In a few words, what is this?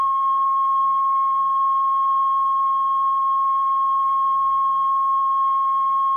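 test tone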